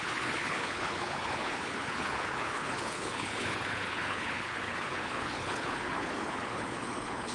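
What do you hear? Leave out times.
Busy city street traffic.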